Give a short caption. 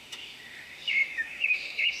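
Small birds chirping and twittering: clusters of quick high chirps come and go several times, with softer twittering between.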